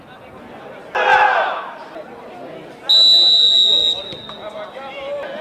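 A referee's whistle blows one long steady blast of about a second, signalling the kickoff. Players' voices run throughout, and a man shouts loudly just before the whistle.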